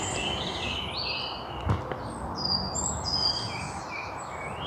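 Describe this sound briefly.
Several wild birds singing outdoors, a steady mix of short high chirps and whistles.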